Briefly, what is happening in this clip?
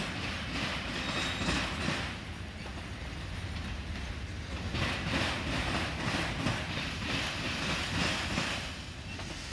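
Freight train's autorack cars rolling slowly across a railroad diamond, steel wheels clattering over the crossing's rail gaps.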